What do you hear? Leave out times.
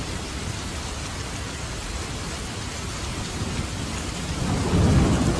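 Steady rain falling and pattering on a wet surface, with three low rolls of thunder.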